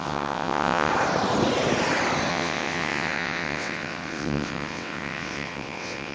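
A vehicle going past on the road. Its noise swells about half a second in, then fades away over the next few seconds, sliding lower in pitch as it goes.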